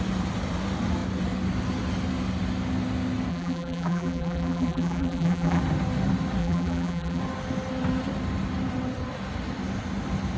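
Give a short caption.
Hidromek HMK230 H4 crawler excavator's diesel engine running steadily under load while it digs and loads a truck, with a few sharp knocks of rock and earth dropping into a steel dump-truck bed.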